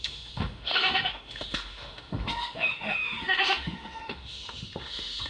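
Goats bleating in a crowded holding pen, several short calls, with a few sharp knocks in between.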